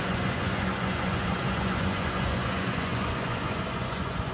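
A vehicle engine idling steadily, a low even hum under outdoor background hiss.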